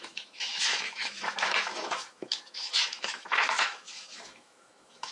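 Paper rustling as the pages of a hardcover book are handled and turned, in two stretches a couple of seconds long.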